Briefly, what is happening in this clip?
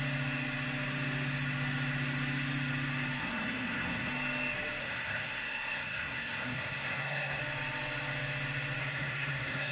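CNC wood lathe with a 3.5 kW air-cooled slotting spindle cutting slots along a turned wooden spindle: a steady machine hum with a high whine.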